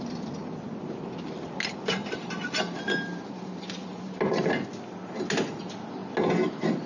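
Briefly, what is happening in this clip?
Brake caliper being worked free of a car's front hub by hand: scattered metallic clinks, knocks and rubbing.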